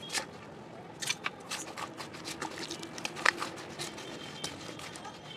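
Crushed clay lumps in a stainless steel bowl being soaked with water and worked by hand: scattered sharp crackles and clicks, one louder click about three and a half seconds in.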